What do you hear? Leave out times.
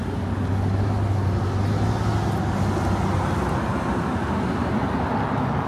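Light city-street traffic: the steady run of car engines and tyres.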